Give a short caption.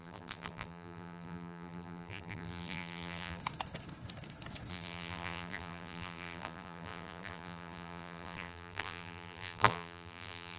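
Eggs frying in oil in a non-stick frying pan, sizzling, with sharp clicks and knocks as a knife taps and cracks an eggshell over the pan.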